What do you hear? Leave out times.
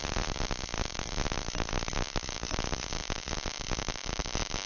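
Hobart Handler 140 MIG welder arc crackling as a bead is laid.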